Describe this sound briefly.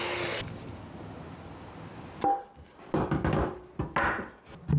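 Corded circular saw cutting through a white-faced plywood panel.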